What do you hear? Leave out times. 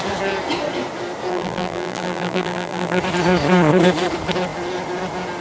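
Yellowjacket wasps buzzing in flight close to the microphone.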